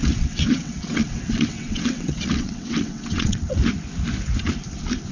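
Jute sack rustling and scraping against a clay cooking pot as it is gripped and handled, in short irregular crackles over a low rumble.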